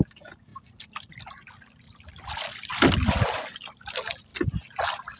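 Water dripping and sloshing against a small outrigger boat, with a low knock at the start and a louder splash about three seconds in, followed by a few small taps.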